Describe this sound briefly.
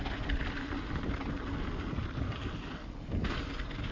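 Wind buffeting the microphone of a mountain bike's action camera, along with the tyres rolling over a dry, rocky dirt trail at speed.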